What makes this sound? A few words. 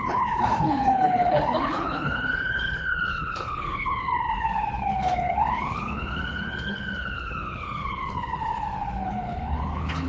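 siren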